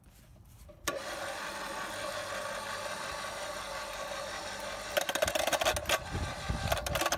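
Mains-powered electric scaffolding winch switching on about a second in and running steadily as it winds its steel cable onto the drum, hauling itself up the scaffold. From about five seconds in, irregular knocking and rattling sounds over the running motor.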